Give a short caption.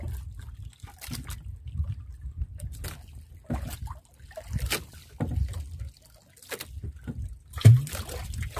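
Water sloshing and dripping beside the hull of a small wooden outrigger boat, with scattered knocks and clicks as fishing line and gear are handled.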